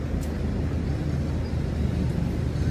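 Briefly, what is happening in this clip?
Steady low outdoor background rumble.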